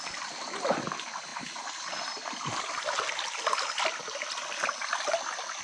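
Stream water trickling over rocks, with small irregular splashes as hands wash in it.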